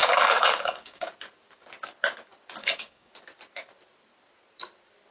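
A brief rustling burst close to the microphone, then scattered faint clicks and crackles.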